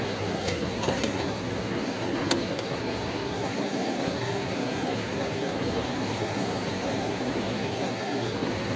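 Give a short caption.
Steady rushing of flowing stream water.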